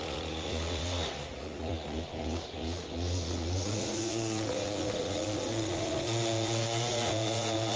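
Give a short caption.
Two-stroke string trimmer running at high revs while cutting grass, its engine pitch dipping and picking up again several times as the line bites into the turf.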